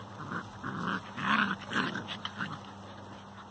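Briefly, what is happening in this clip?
Livestock guardian puppies making short yips and growls as they play-fight.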